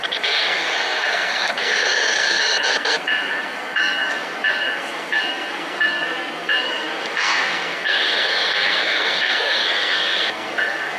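An approaching Norfolk Southern freight train, with a bell ringing steadily, about one and a half strikes a second.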